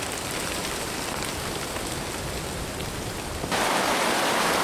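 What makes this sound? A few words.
river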